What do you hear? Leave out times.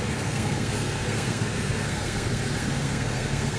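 Steady low hum of a car idling, heard from inside the cabin.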